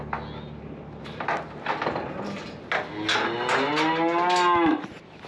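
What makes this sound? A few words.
calf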